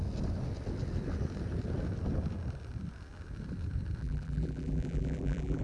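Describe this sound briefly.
Wind buffeting the camera microphone on an open chairlift: a low, uneven rumble that swells and dips.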